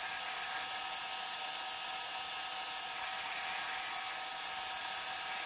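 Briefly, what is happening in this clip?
Pratt & Whitney metal lathe running with a steady high whine while turning a cone.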